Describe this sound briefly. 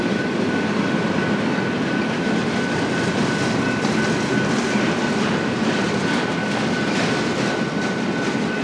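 Double-stack intermodal container train rolling past at close range: a steady rumble of steel wheels on rail with a light rhythmic clicking of wheels over the rail joints, and a thin steady high tone over it.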